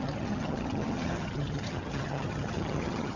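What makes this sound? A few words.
jet ski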